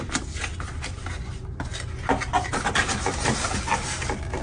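Cardboard rubbing and scraping as a barometer is slid out of its white cardboard box, with scattered light taps and crackles and a sharper tap a little over two seconds in.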